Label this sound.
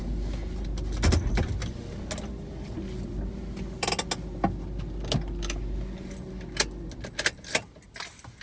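car keys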